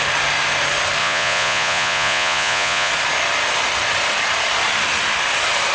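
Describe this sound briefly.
Handheld plasma cutter cutting steel brackets off a rear axle housing: a loud, steady hiss of the arc and air jet without a break.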